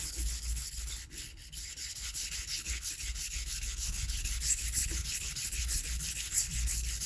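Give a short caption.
Swiss Army knife blade being stroked back and forth on the 1000-grit side of a combination whetstone, a continuous scraping rub.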